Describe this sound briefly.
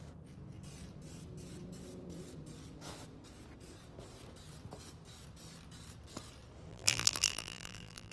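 Aerosol spray can hissing in four short bursts.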